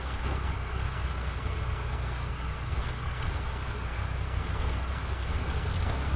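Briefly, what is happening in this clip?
Honda Super Cub C125's air-cooled single-cylinder four-stroke engine and exhaust while riding.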